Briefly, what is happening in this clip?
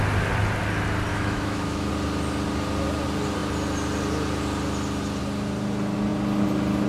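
Diesel engine of a compact tracked excavator running steadily.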